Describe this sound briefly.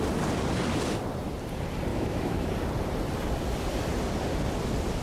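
Ocean wave breaking close up.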